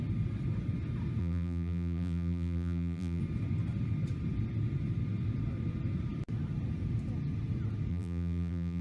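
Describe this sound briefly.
Airliner cabin noise in flight: a steady low rumble of engines and airflow, with a thin steady whine above it.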